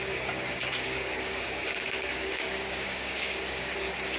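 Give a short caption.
Crinkling and rustling of thin wrapping as a small wrapped gift is unwrapped by hand.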